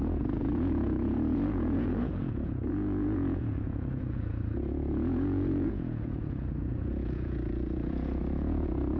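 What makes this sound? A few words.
dirt bike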